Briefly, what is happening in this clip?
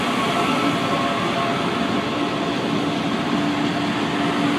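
CPTM Série 8500 CAF electric multiple unit running past as it arrives at the station.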